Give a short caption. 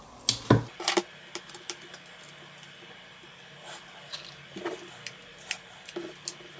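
Metal-cased portable Bluetooth speaker being handled and pried apart by hand with a metal pry tool: scattered clicks, taps and metallic clatter from the casing.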